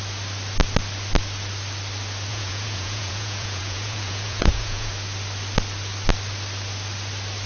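Computer mouse clicks: six sharp single clicks, three near the start (the first two close together) and three later, the loudest a little before halfway, over a steady low electrical hum.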